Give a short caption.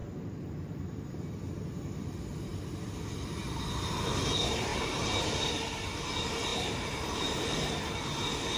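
Queensland Rail electric multiple unit at a station platform, its equipment giving a steady hum with high held tones.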